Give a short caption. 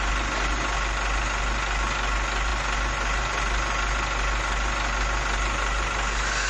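Truck engine running steadily with a low, throbbing drone, powering the hydraulic system that lifts the truck's LED screen.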